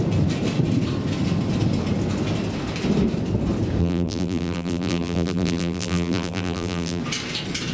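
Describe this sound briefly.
Thunderstorm.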